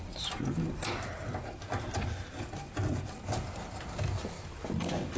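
Hands fitting a pickup's tail-light assembly back into its opening: a run of small clicks, knocks and rustles, with a sharper knock about four and a half seconds in.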